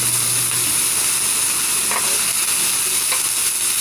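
Marinated pork sizzling steadily on a ridged grill pan, with a few light clicks as metal tongs turn the pieces.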